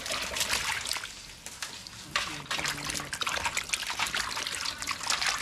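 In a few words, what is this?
water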